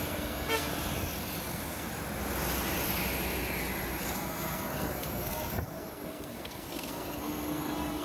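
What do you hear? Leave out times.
Diesel engine of a JCB backhoe loader running steadily while its backhoe arm works, with a few sharp knocks over the engine noise.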